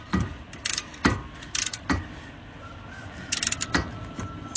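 Half-inch-drive flex-head ratchet with a 21 mm socket clicking in about four short bursts as its handle swings back and forth, working a brake caliper bracket bolt. Single dull knocks fall between the bursts.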